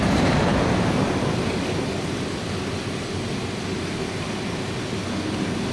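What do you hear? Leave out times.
Metro train standing at the platform with its doors open.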